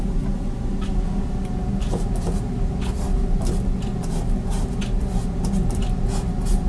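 Paintbrush stroking thick paint onto a stretched canvas: a run of short, scratchy brush strokes, quicker and closer together in the second half, over a steady low hum.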